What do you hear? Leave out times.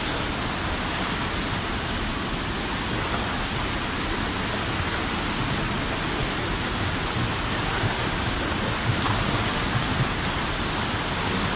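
Indoor swimming pool hall ambience: a steady wash of splashing from swimmers doing lengths, echoing in the hall.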